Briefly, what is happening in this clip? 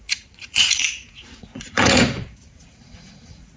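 Small scissors snipping crochet cotton thread, trimming a loose end.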